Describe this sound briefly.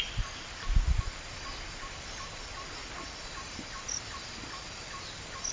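Tropical forest ambience: insects keep up a steady high-pitched drone while birds give short chirps and whistles.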